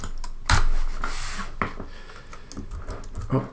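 Computer keyboard keystrokes and mouse clicks in quick, irregular succession, with one louder knock about half a second in.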